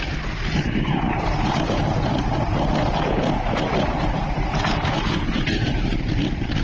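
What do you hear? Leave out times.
Mountain bike descending a trail: a steady rumble of wind and tyre noise over rough ground, with frequent clicks and rattles from the bike.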